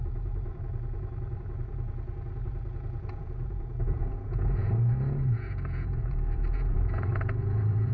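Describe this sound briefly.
Side-by-side UTV engine idling, heard from inside the cab.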